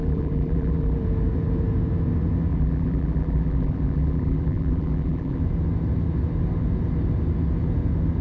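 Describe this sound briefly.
Jet airliner cabin noise in flight: a steady low rumble of the turbofan engines and airflow heard through the cabin.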